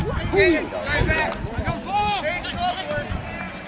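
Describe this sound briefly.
Several voices of lacrosse players and spectators shouting and calling out during play, overlapping short calls.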